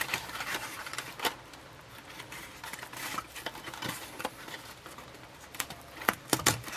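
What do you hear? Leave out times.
Hands handling a cardboard toothbrush box.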